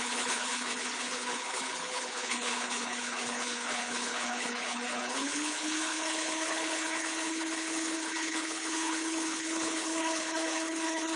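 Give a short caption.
Countertop blender running, blending pieces of aloe vera leaf with their skin and water into juice.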